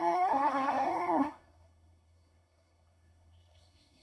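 A calf mooing once: one loud, drawn-out call that rises in pitch, holds, then drops and stops about one and a half seconds in.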